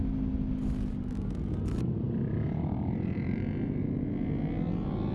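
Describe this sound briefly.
Sport motorcycle engine running under way, with wind and road rumble close on the microphone.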